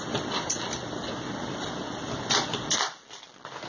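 Light clicks and taps from books and small objects being handled and set down on a tabletop, with a sharper knock about three seconds in.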